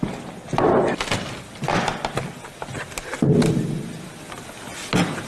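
Glasses and glass beer mugs set down on a tabletop: a handful of separate knocks and clunks spread across a few seconds.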